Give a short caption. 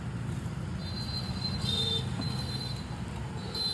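Steady rumble of street traffic.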